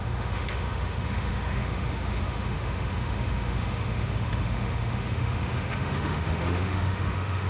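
Subaru WRX's flat-four engine running at a low, steady idle-like rumble as the car rolls slowly closer, growing gradually louder toward the end.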